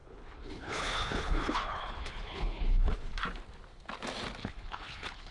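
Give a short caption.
Footsteps and rustling of paper and clothing in a small, cluttered closet.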